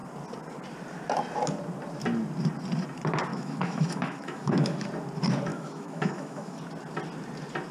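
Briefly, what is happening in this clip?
Irregular small metallic clicks and clinks of a hand tool and computer circuit card parts being handled while working at a heat sink's screws.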